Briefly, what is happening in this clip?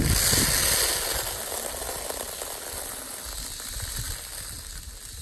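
Wind rushing over the microphone while acacia seed is poured out to winnow it in the breeze: a steady hiss with a low rumble.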